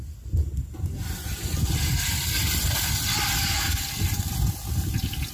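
Cooking oil poured from a plastic jug into a hot metal pot over a wood fire, hissing as it meets the hot metal. The hiss comes in about a second in, is strongest midway and fades near the end.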